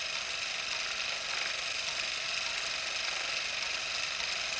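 Steady mechanical whirring of a small motor, unchanging throughout.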